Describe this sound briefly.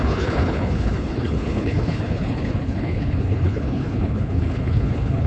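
Intermodal freight train rolling past fast, a steady rush and clatter of steel wheels on rail under the loaded well cars.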